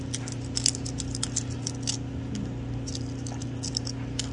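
Fingernails chipping shell off the end of a hard-boiled egg: a scattered run of faint, small crackles and clicks.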